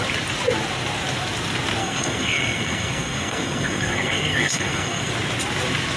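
Outdoor ambience: a steady low background noise with a few short, high chirps and two sharp clicks, the louder click near the end.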